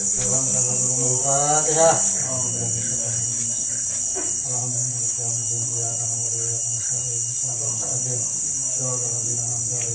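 Steady high-pitched chorus of insects, with quiet indistinct conversation underneath.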